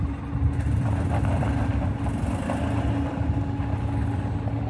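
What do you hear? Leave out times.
2009 Arctic Cat Prowler XTX 700 UTV's engine running as it drives around on gravel.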